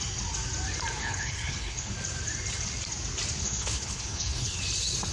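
Forest ambience: a constant high-pitched hiss, with a few faint short chirps and soft clicks.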